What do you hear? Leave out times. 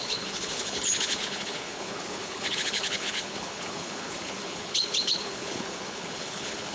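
Small forest birds calling.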